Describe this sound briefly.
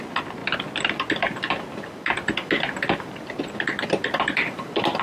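Typing on a computer keyboard: quick runs of keystroke clicks with short pauses between them.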